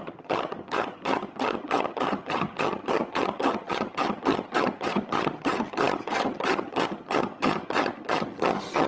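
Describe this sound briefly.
Small quarter-inch drive ratchet clicking as bolts are run in.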